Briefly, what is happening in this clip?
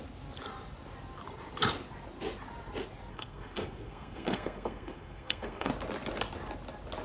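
A person chewing and biting crunchy food close to the microphone: scattered crisp crunches and mouth clicks.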